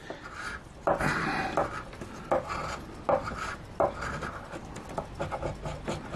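A coin scraping the coating off a scratch-off lottery ticket on a wooden table, in short scratchy strokes, with five sharp clicks of the coin on the card about three-quarters of a second apart.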